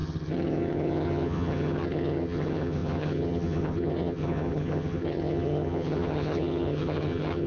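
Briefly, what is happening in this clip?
Small dirt bike engine running.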